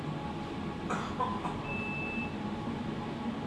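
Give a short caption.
Tram running along the rails, heard from inside the car.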